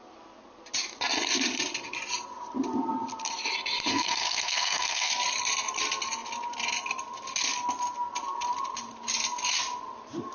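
Aluminium foil crinkling and tearing as it is handled and peeled back, in irregular bursts starting about a second in and stopping near the end.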